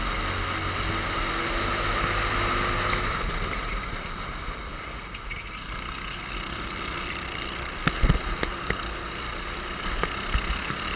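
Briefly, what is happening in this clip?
Racing kart engine running at speed, heard on board with wind rushing over the microphone, its pitch rising and falling through the corners.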